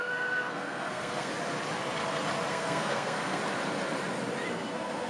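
Steel looping roller coaster train running on its track, a steady rumbling rush that grows louder as the train approaches.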